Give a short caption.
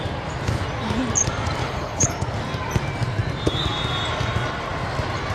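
Volleyballs being hit and bouncing on a hard sport court, a scatter of sharp knocks over the steady chatter of a crowd in a large hall.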